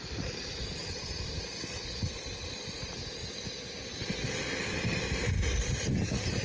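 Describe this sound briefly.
Campy Gear 2-in-1 portable propane heater and stove flaring with large flames: a steady hiss of gas with an irregular low rumble from the fire. It is the sign of a wrong gas mixture, which the owner blames on a leak or clog in the hose.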